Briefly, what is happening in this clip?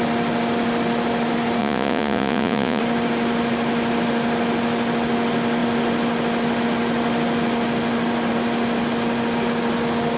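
Cummins KTA50-G8 V16 diesel generator set running steadily, a loud even engine drone with a strong hum.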